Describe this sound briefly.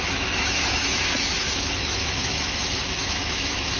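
1997 GMC Sierra pickup's engine idling steadily with the hood open, warming up to circulate a radiator flush through the cooling system.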